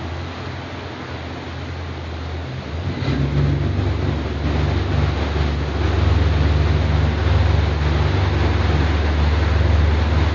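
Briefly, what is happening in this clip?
Boat engine running steadily with rushing water from the wake.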